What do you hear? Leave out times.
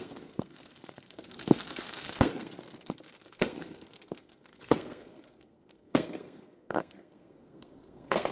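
Aerial fireworks firing in quick succession.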